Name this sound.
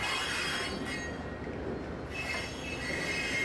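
train wheels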